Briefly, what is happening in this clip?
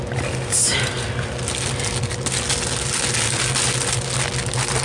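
Crinkling and rustling of plastic as items are rummaged through and handled, irregular throughout.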